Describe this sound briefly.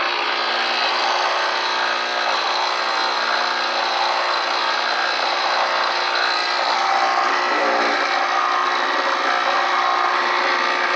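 MasterChef manual espresso machine's pump running with a steady, raspy buzz.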